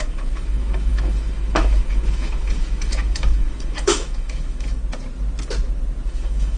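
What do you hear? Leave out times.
Scattered small clicks and light knocks from the screws and plastic fan shroud of a Palit GTX 750 graphics card being handled as the shroud is worked loose.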